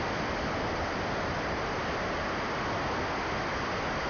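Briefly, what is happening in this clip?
Steady, loud rush of airflow and propulsion noise picked up by a camera riding on a fixed-wing drone in cruise flight, with a faint steady high-pitched tone running under it.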